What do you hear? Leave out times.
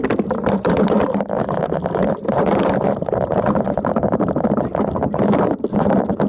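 Land Rover being driven, heard from inside the cabin: a steady engine drone with road noise and frequent short rattles and knocks throughout.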